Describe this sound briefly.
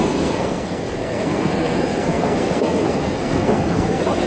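Sea surf washing against shoreline rocks, a steady rushing wash of breaking waves.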